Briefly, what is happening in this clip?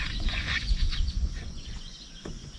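Outdoor ambience at a reed-lined pond: birds chirping over an uneven low rumble of background noise, with a few light knocks.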